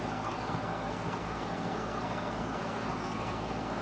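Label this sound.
aircraft engine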